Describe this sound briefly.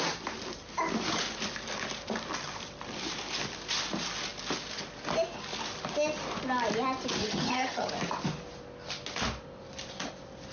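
Thin white packing wrapping rustling and crinkling as pieces are pulled from a cardboard box.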